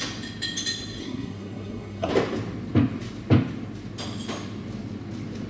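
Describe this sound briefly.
Coffee-bar work clatter: cups, glassware and metal tools clinking and knocking on the counter, with about five sharp knocks.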